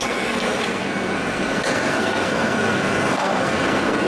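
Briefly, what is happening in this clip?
Galdabini PAS 50 automatic straightening press and its shaft-handling line working on truck axle shafts.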